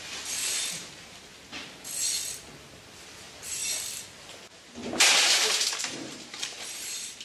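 Rhythmic rasping strokes, one about every second and a half, with a louder, fuller stroke about five seconds in.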